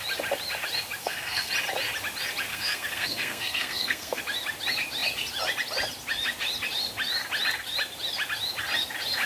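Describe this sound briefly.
Small songbirds calling in dense, rapid, continuous chirps.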